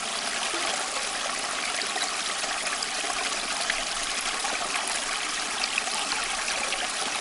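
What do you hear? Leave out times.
A small stream flowing, a steady, even rush of water that does not change.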